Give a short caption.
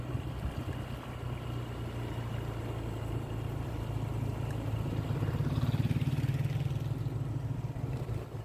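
Small motorcycle engine running steadily at low road speed, with wind and road noise.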